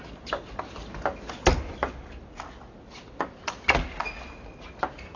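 Table tennis rally: the ball clicking sharply off the rackets and the table in quick, irregular succession, about a dozen hits, the loudest about one and a half seconds in.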